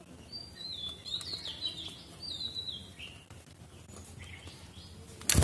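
Spotted doves' wings clattering in a sudden loud burst as the birds take off, about five seconds in. Before it, small birds give a few short, high, falling chirps in the background.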